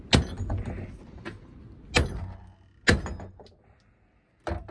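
Heavy hammer striking a steel socket set in a BMW E36 rear wheel hub to drive the hub out of the trailing arm: five sharp metallic blows with a short ring, unevenly spaced, the last two in quick succession.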